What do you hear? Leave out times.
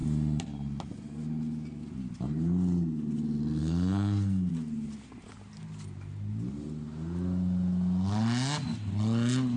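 Supercharged 1.6-litre 16-valve Suzuki Vitara engine in a trial-prepared Jimny, revving up and down in repeated throttle bursts as it works through mud.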